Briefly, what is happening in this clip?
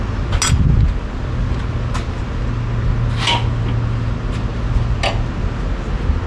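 Metal tongs and a saucepan clinking against the kettle grill and its foil, about six sharp clinks spread out.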